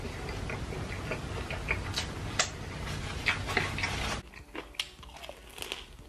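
Close-miked chewing of fried chicken, with repeated crisp crunches and mouth sounds. A little over four seconds in, the sound drops abruptly to quieter, sparser chewing.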